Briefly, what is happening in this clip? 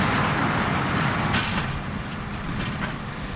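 John Deere tractor running under load as it pulls a large square baler baling straw, its engine hum mixed with the baler's steady mechanical clatter.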